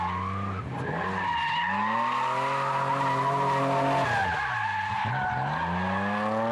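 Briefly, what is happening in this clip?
Drift cars sliding through corners: engines revving up and down again and again over a steady, high tyre squeal from the spinning rear tyres.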